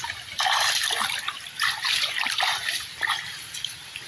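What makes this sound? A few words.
water splashing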